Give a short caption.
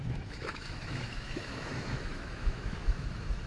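Small waves breaking and washing over a shallow sandy shore, with splashing in the shallows.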